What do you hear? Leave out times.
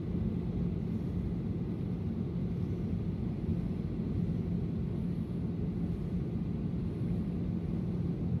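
Jet airliner cabin noise on approach: the steady hum of the engines and airflow, with a constant low drone, heard inside the cabin from a window seat.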